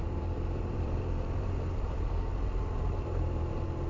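BMW R1200RT's boxer twin engine running steadily while the motorcycle cruises on the open road, with a constant low hum under even wind and road noise.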